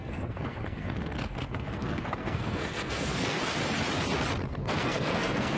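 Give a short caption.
Violent wind gust blasting the microphone: loud, continuous rushing wind noise.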